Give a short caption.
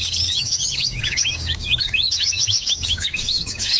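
Dense, unbroken chorus of many overlapping bird chirps and twitters.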